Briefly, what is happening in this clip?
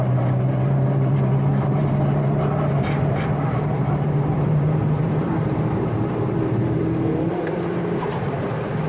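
Turbocharged 2002 Hyundai Tiburon's 2.0-litre four-cylinder engine pulling hard, heard from inside the cabin.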